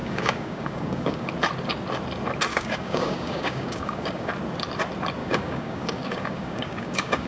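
A person biting into and chewing a soft flour tortilla wrap of scrambled egg and feta cheese: quiet, irregular clicks and smacks of the mouth.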